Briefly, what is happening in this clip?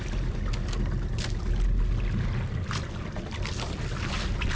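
Small fishing boat under way: its motor runs with a steady low rumble, with wind buffeting the microphone and repeated short splashes of water.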